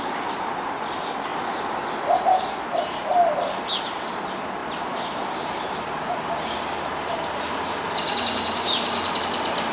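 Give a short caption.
Several songbirds chirping in short high notes over a steady hum of distant road traffic.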